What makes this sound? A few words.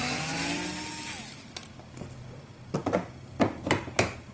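electric screwdriver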